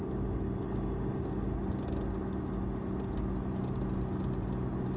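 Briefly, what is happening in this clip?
Iveco Tector 6 six-cylinder diesel bus engine running steadily, a deep rumble with a constant hum, the pitch unchanging.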